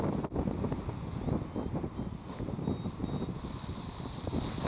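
Wind buffeting a helmet-mounted camera microphone during a low paraglider flight in turbulent air, a loud uneven rumble. Near the end a few sharp scuffs and knocks as the pilot comes down into tussock grass.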